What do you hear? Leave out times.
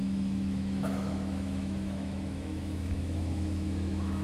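A steady low drone of several held tones.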